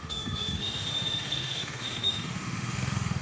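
Motorcycle engine running close by with a rapid low putter. About half a second in, a shrill high steady tone joins for about two seconds, with short breaks.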